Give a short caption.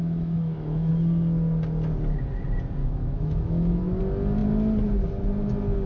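Hyundai i20's 1.2-litre four-cylinder petrol engine accelerating hard from a standstill, heard inside the cabin.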